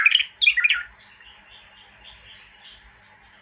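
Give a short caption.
A caged bulbul singing short phrases of quick, varied chirping notes, in four bursts with pauses between them.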